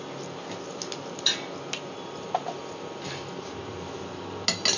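Panch phoron seeds, a bay leaf and dried red chillies frying in a little hot oil in a kadai: a steady low sizzle with scattered pops and clicks, and a louder cluster of clicks near the end.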